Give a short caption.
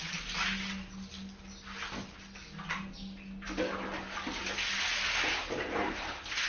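Water splashing and pouring in a plastic bucket and basin while clothes are hand-washed, coming in irregular surges.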